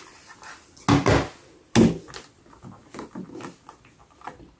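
Plastic stamping platform and clear photopolymer stamps being handled: a few sharp clacks about a second and two seconds in, then light scattered taps as the stamps are set down.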